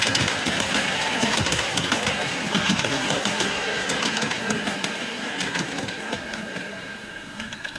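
Model train running on a layout: a steady whine with many small clicks of wheels on track, fading away over the last few seconds.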